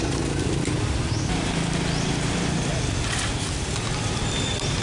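An engine running steadily in the background, with a sharp click near the end.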